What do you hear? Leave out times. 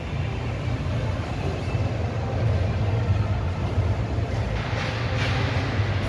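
A steady low rumble of background noise with no speech.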